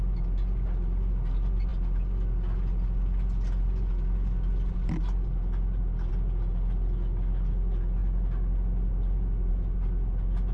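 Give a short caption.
Massey Ferguson 5445 tractor engine running steadily under load while pulling a rototiller through loose soil, heard from inside the cab.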